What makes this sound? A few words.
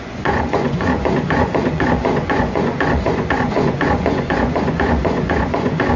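bat roller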